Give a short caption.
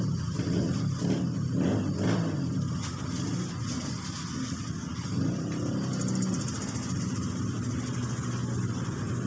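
A steady low hum of a running engine or motor.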